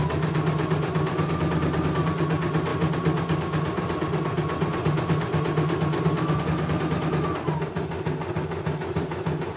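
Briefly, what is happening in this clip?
CNY E900 computerized embroidery machine stitching a design: a fast, even run of needle strokes under a thin motor whine that steps up and down in pitch several times as the hoop moves.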